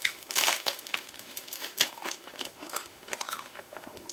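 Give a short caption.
Biting and chewing a chocolate-glazed, cream-filled flaky pastry: irregular crisp crunches of the layers with chewing between.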